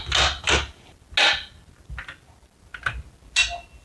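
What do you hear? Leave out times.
Wall toggle light switches being flipped.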